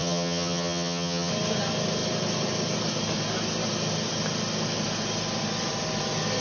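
Foton dump truck's diesel engine idling steadily.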